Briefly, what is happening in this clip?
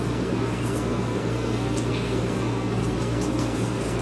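Steady low electrical hum, like an appliance motor running, with a few light clicks.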